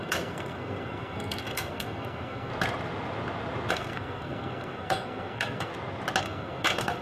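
Popcorn kernels popping inside an aluminium beer can heated over a gas burner: sharp, irregular pops, about a dozen, with a quick run of three near the end, over a steady hiss.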